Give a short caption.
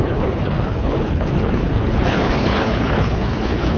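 Heavy wind rushing over the microphone of a camera carried along on a moving ride. It is a steady, loud rumble with no clear engine note or other distinct event standing out.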